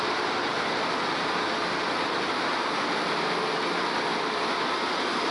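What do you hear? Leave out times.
Ship's engine-room machinery running: a loud, steady din with a faint hum in it and no pauses.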